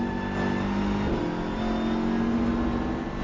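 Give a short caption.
BMW M6 GT3 race car's twin-turbo V8 at full throttle, heard from inside the cockpit: the engine note climbs through the gears with several upshifts.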